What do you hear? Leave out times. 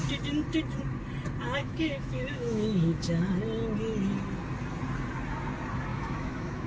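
Steady engine and road rumble inside a moving car.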